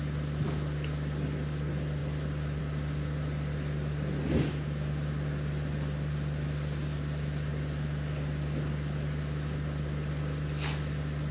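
Generator engine running steadily, a low, even hum. A short knock comes about four and a half seconds in.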